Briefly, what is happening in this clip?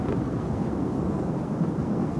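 Hooves of several galloping horses, heard as a steady, dense rumble with no distinct beats.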